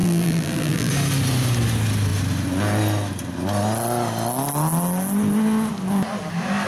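Volvo 240 rally car's engine on a gravel stage: the revs fall as it slows into a bend, then climb as it powers out sideways through the corner, with a short dip from a gear change about six seconds in.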